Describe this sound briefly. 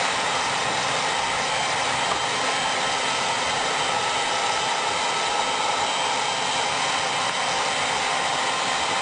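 Electric heat gun running steadily, its fan blowing a constant rush of hot air with a faint motor whine, heating a cut PVC pipe blade to soften it for bending.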